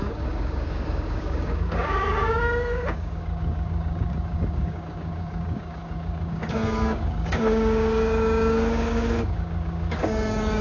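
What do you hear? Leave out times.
ASV SR80 compact track loader with its diesel engine running and its hydraulics working the loader arm and bucket.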